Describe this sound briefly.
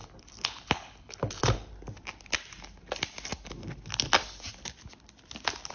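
Clear cellophane shrink-wrap being torn and peeled off a card box, crinkling and crackling with many sharp snaps.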